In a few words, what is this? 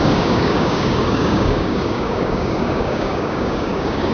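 surf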